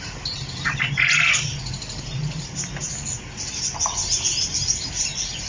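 Caged rose-ringed parakeets calling: one loud, harsh squawk about a second in, then a run of rapid, high-pitched chirping.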